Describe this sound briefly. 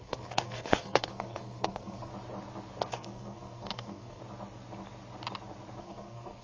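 A small pump hums steadily while liquid trickles and patters from a tube into a plastic nutrient tank.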